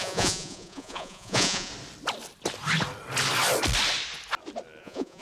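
Bullwhip cracking several times in quick succession, each sharp crack with a swish of the lash through the air. These are the whip cracks recorded for Indiana Jones's whip.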